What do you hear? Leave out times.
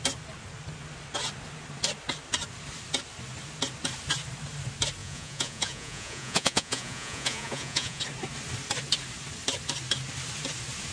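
Metal spatula scraping and clanking against a steel wok as noodles and vegetables are stir-fried, with sizzling underneath.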